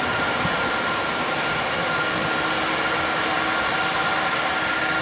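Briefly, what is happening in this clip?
Airbus A321-211 turbofan engines running at low taxi thrust: a steady rush with a high, even whine and no spool-up.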